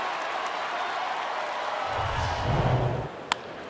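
Crowd noise from a large baseball stadium crowd: a steady murmur of many voices. A deeper rumble joins at about two seconds in, and a single sharp click comes near the end.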